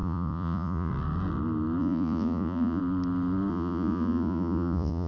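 Motocross bike engine revving hard, its pitch swinging up and down as the throttle is worked, then holding steady before the tone breaks off near the end.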